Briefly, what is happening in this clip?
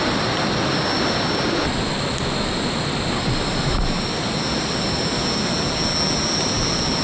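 Forest stream running in a steady rush of water, with insects trilling in one unbroken high-pitched drone on top; the trill drops out and comes back at a few hard cuts.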